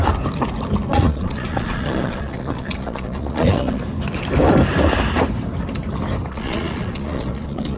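Samoyed puppy eating from a ceramic bowl: irregular crunching and chewing with small clicks, loudest about three and a half to four and a half seconds in.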